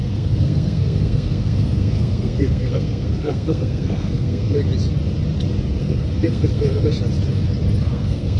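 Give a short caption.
Steady low rumble of a vehicle's engine and tyres heard from inside the cab while driving on a rough dirt road.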